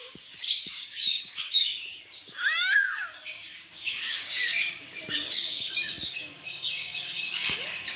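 A flock of parrots in an aviary, sun conures and budgerigars among them, squawking and chattering without a break, with a shrill warbling call about two and a half seconds in.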